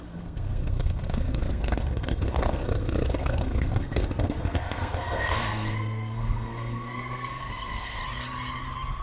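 Race car running hard as it approaches along the course, its engine crackling sharply at first, then joined about halfway by a steady high tyre squeal that fades near the end.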